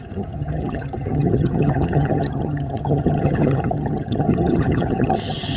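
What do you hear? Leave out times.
Scuba diver breathing through a regulator underwater.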